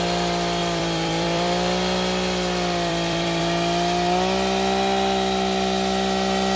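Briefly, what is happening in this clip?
STIHL MS 251 Wood Boss single-cylinder two-stroke chainsaw running at high revs while cutting into small trees.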